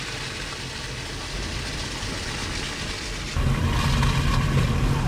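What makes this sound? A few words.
car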